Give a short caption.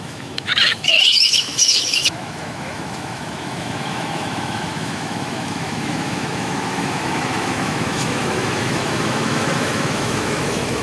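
A few sharp clicks.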